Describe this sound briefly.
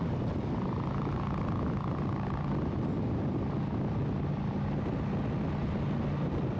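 Harley-Davidson V-twin motorcycle engine running steadily on the road.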